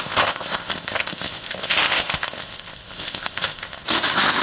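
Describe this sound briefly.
Crinkling and rustling of plastic bags and packaging as a piece of luggage is rummaged through by hand. It comes in two bouts.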